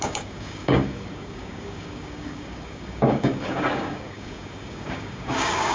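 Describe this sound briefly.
A few sharp clicks and light knocks of small objects being handled in a small room.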